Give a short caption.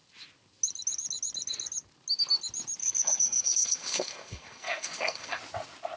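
A dog whistle blown in three short trilling blasts, recalling a spaniel that is bringing back a shot pheasant.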